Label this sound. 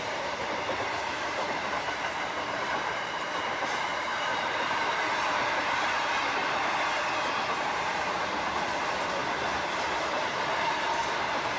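freight train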